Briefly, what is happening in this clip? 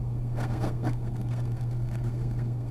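A steady low hum.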